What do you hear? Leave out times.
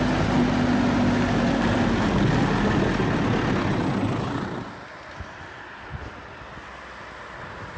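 Caterpillar backhoe loader's diesel engine running under load as it pushes snow with the front bucket.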